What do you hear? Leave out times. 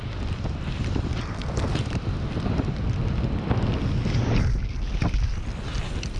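Wind rushing over an action-camera microphone as a snowboard rides fast through deep powder snow.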